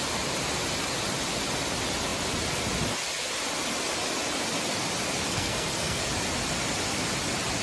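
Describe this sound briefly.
Waterfalls pouring into a pool: a steady, dense rush of falling water.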